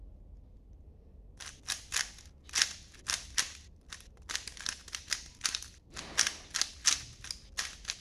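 A plastic 3x3 speed cube being turned rapidly by hand: quick runs of sharp clicks and clacks from its layers snapping round, starting about one and a half seconds in.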